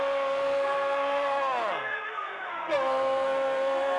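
A radio football commentator's long drawn-out goal cry, "Gooool", sung out on one loud, steady, held note. Just before two seconds in the pitch sags and the cry breaks off for a breath. About three seconds in it resumes on the same note.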